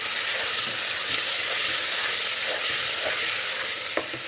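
Chopped onions and tomatoes sizzling in hot oil and ghee in an aluminium pressure cooker, stirred with a wooden spatula. One light knock of the spatula on the pot near the end.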